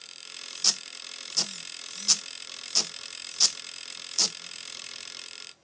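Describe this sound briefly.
Computer cooling fan and hobby servos of a homemade sound device.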